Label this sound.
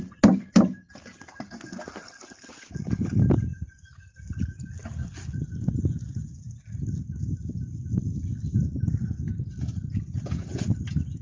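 watering can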